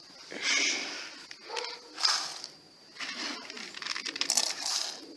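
Dried corn kernels scooped from a plastic bag and poured into a bowl of wheat, rattling as they fall, with the plastic bag crinkling, in several irregular bursts.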